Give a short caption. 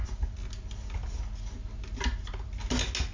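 Plastic parts of a 1/16 Bruder Cat compactor model being handled and fitted together: scattered light clicks and knocks.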